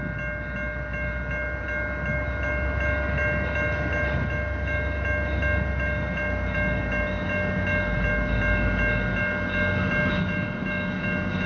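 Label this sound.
crossing bell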